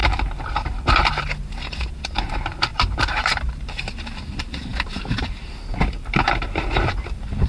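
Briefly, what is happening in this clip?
A deck of tarot cards being shuffled by hand: soft, irregular rustling and scraping of the cards against each other.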